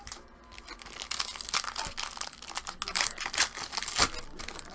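Foil wrapper of a trading-card pack crinkling and tearing as it is handled and opened by hand, starting about a second in, with a sharp snap a little after four seconds.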